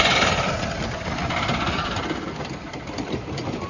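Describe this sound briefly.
Miniature-railway steam locomotive hauling passenger cars approaches and runs past.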